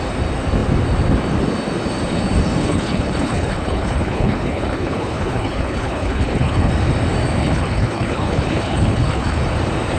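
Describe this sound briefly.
Steady rumbling noise of an arriving Airbus A330-200 airliner's jet engines, with no sharp events.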